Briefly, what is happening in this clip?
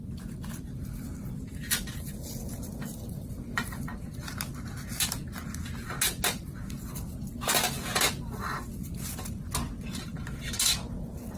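Scattered sharp clicks and crinkling of paper and plastic medical wrappers and syringes being handled on a steel tray, a dozen or so separate snaps.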